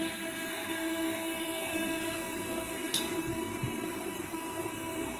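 Refrigeration unit of a Crane National Vendors snack vending machine running: a steady hum and whine over a fan-like hiss. One sharp click about three seconds in.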